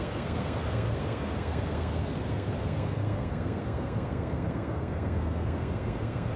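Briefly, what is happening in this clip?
Wind rumbling on the phone's microphone over sea surf washing on the rocks.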